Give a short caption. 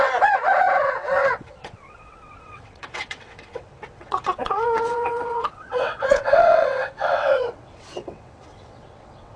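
Hybrid red junglefowl × domestic rooster crowing.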